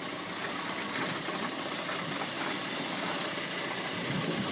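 Small wooden hand wagon on rubber-tyred wheels rolling over paving stones as a dog pulls it: a steady rumble and rattle with light clicks.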